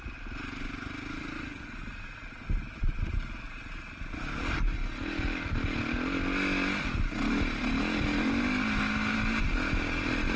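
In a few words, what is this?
motorcycle engine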